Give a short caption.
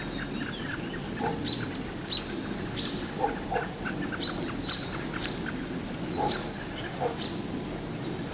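Small songbirds chirping: many short, high calls scattered irregularly throughout, over a steady low background noise.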